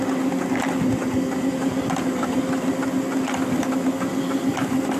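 Electric mobility scooter running along a path: a steady low motor hum with a sharp click about every second and a third.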